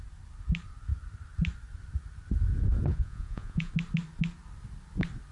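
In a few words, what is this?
phone typing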